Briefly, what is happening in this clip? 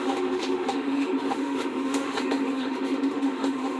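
Small irregular clicks and taps of plastic toilet-seat hinge fittings being handled and fitted, over a steady hum.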